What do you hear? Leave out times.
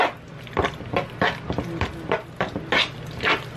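Metal fork stirring and mashing guacamole in a plastic molcajete-style bowl: irregular clicks and short scrapes as the fork strikes and drags against the bowl.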